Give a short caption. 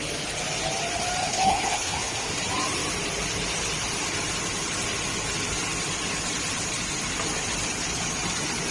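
Industrial wide planer sanding machine (1300 mm working width) running steadily while boards feed through on its conveyor.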